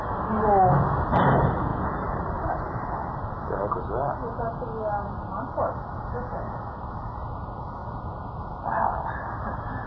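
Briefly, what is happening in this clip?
Muffled camcorder recording from an office across the street.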